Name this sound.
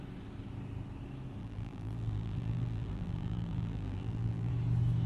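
engine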